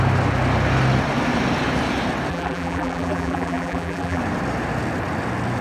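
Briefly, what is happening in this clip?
Background road traffic noise.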